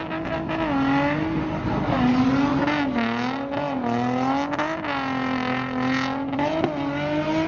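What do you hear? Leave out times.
Drift cars sliding with tyres squealing: first a Nissan 350Z's V6 held at high revs, dropping off and climbing again.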